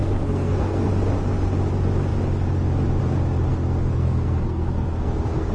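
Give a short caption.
2006 Ducati Monster 620's air-cooled L-twin engine running at a steady cruise, with wind rush over the microphone.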